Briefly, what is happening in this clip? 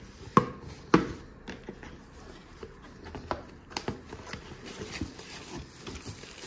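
A product box being opened and unpacked: packaging crinkling and rustling, with a few sharp clicks or knocks.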